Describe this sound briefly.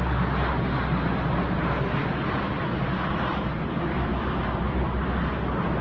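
Steady drone of a transport aircraft's engines flying over the drop zone.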